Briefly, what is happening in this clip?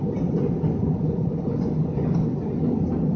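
Airbus A320 cabin noise in flight: a steady low rumble of engines and airflow, with faint irregular rattles from the cabin as the airliner flies through turbulent cloud.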